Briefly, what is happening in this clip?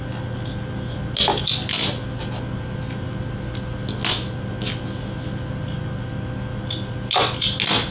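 Cardstock and small craft snips being handled on a cutting mat.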